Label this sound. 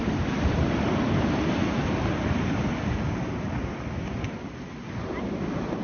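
ocean surf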